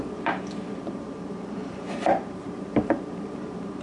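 Chef's knife cutting through set coconut fudge and knocking on a wooden cutting board: about five sharp knocks, the loudest a little over one and a half seconds in, with a quick pair just after.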